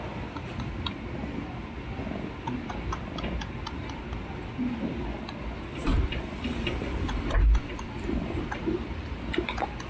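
Ginger kitten suckling at a cat's teat: faint, irregular clicking and smacking sounds, with two dull thumps a little past the middle.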